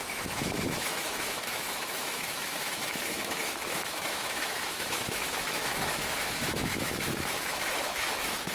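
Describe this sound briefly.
Skis sliding and scraping over hard-packed, tracked snow: a continuous crackling hiss dotted with sharp clicks, with a few short low rumbles of wind on the microphone.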